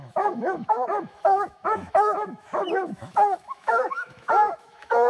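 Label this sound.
dog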